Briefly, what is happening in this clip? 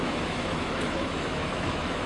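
Steady street noise from motor vehicles, an even rumble.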